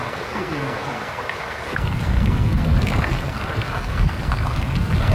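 Shallow creek water running over rocks. About one and a half seconds in it gets louder, with a low rumble underneath, and a faint voice can be heard before that.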